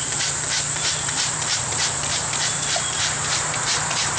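Trigger spray bottle squeezed rapidly, a short hiss with each squirt at about four to five a second, with a faint steady high tone underneath.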